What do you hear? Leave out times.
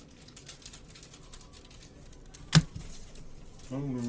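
A few sharp knocks on a tabletop.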